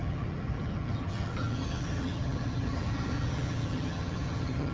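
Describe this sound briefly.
Excavator's diesel engine running steadily under digging load, heard from inside the operator's cab, a constant low drone with steady tones from the machine over it.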